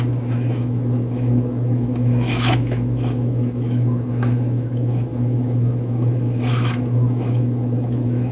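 Short, faint rustles and scrapes of macramé cord being pulled through the fingers and across the board, a few times, the clearest about two and a half seconds in, over a steady low hum.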